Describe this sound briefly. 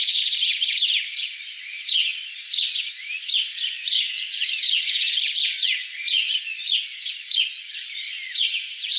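Chorus of small birds chirping and calling over one another in quick, high-pitched notes, with no low sounds beneath them.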